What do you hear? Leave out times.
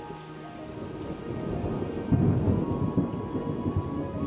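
Thunderstorm.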